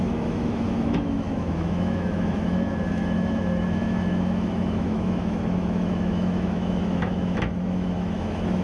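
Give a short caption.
Cat 323 hydraulic excavator's diesel engine and hydraulics running steadily under load while it swings and dumps buckets of dirt into an articulated dump truck. The hum's note shifts a few times, a faint high whine comes and goes, and there are four sharp clicks.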